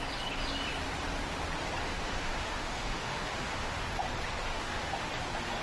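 Creek water running over a shallow rocky riffle: a steady rush of flowing water.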